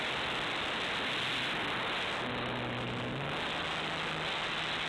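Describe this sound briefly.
Loud, steady rushing noise picked up on board a radio-controlled model airplane in flight.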